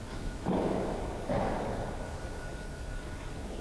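Three thuds of a real tennis ball between points: a strong one about a second in, a second shortly after, and a third near the end. Each rings on in the echoing enclosed court.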